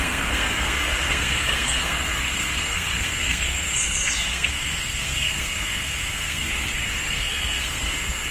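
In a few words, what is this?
bird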